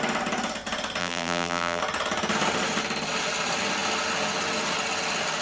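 Turning chisel cutting the edge of a spinning wooden disc on a small home-built wood lathe. A loud, rough scraping with a rapid rattling chatter, steady throughout, as the edge is rounded off.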